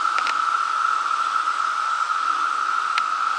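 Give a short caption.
Insect chorus.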